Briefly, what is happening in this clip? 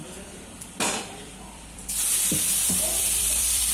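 Dosa batter sizzling and hissing on a hot cast-iron tawa as it is poured and spread with a ladle.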